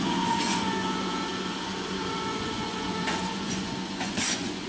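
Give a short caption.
Indian Railways electric multiple unit (EMU) local train passing close by, its wheels clicking over rail joints over a steady low hum.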